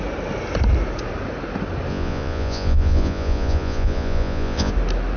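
Scattered single clicks from a computer mouse and keyboard while code is copied and pasted, a few separate clicks spread out, over a faint low room rumble.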